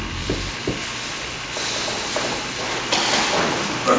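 Two people grappling on a martial arts mat: cotton gi rustling and bodies shifting on the mat, with a couple of soft thumps in the first second, over a steady hiss.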